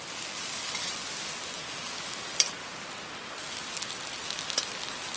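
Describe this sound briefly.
Wood fire crackling under an iron wok of nettle greens, with a steady hiss of cooking.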